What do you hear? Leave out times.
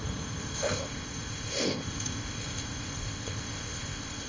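A few sharp clicks and clinks of plastic measuring spoons, the salt canister and the wooden spoon against the cast-iron skillet.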